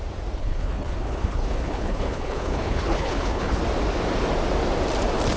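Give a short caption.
Rushing wind noise of an airliner falling with its engines dead from fuel exhaustion, swelling steadily in loudness.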